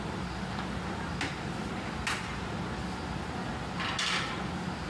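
Steady factory workshop hum, with two sharp knocks about a second and a half and two and a quarter seconds in, and a short scraping rustle about four seconds in, from screen-printing work on glass stove panels.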